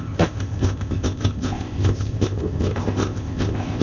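Hard plastic wheels of a toddler's ride-on toy car rattling and clicking over a concrete sidewalk as it is pushed along, several uneven clicks a second, with a steady low engine hum underneath.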